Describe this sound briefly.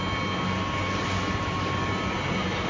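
Wood pellet production line running: the pellet mill and its conveyors keep up a steady low machine hum with several constant high whining tones over it.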